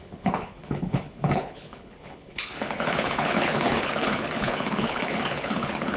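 A few light plastic knocks as the lid of a Tupperware Speedy Chef 2 hand-crank whisk is fitted back onto its jug, then, about two and a half seconds in, the crank is turned at a steady pace: a fast, even whirring rattle of the plastic gears and beaters whipping cream.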